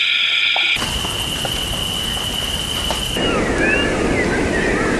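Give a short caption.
Nature ambience of chirping animal calls: stretches of many quick, repeated chirps over a steady hiss, alternating with a steady high-pitched trill.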